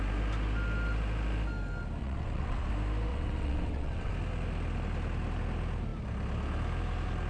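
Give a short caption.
Compact machinery's engine running continuously, its pitch shifting as throttle and load change.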